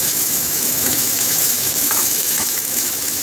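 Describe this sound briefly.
Chopped onions and curry leaves sizzling steadily in hot oil in a stainless steel kadai, with a few scrapes of a perforated steel spatula against the pan as they are stirred.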